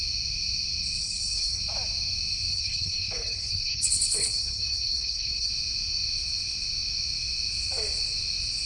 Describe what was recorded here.
Crossing a field full of singing insects to reach a pond. Green frogs in pond.